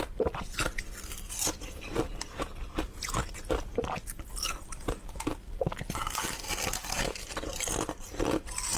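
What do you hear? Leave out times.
Thin ice being bitten and crunched close to the microphone.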